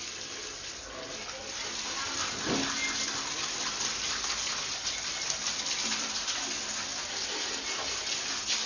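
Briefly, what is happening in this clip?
Shower spray running steadily, water hissing onto a wet tiled floor.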